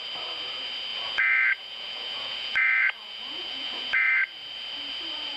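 Weather alert radio sounding the three short end-of-message data bursts of an Emergency Alert System message. Each burst is a harsh two-pitch buzz of about a third of a second, evenly spaced about 1.4 seconds apart, over steady radio hiss with a faint high whine.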